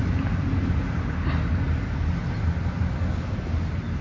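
Steady low rumble of outdoor background noise, with a faint tick about one and a half seconds in.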